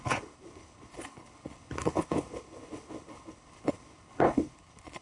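Wire whisk stirring batter and flour in a plastic bowl, heard as short spells of light clicking and scraping, with one sharp knock about four seconds in.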